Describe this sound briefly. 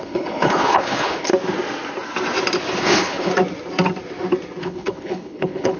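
Flexible aluminium heater ducts and metal hose clamps being handled and fitted: irregular clicks, scrapes and crinkling rustles.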